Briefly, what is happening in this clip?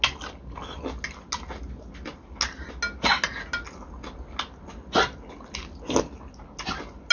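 Close-up eating sounds of a man working through a bowl of ramen with chicken: wet chewing, lip smacks and slurps as many short clicks, with a metal spoon now and then clinking against the ceramic bowl.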